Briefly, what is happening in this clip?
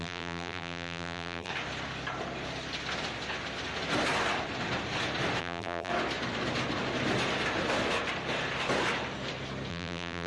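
Tub-type tree root shredder running under load, with a steady low machine hum under continuous crushing and splintering of wood and irregular cracks.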